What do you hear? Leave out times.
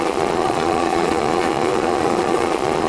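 Steady hum of mine machinery at a hoist station.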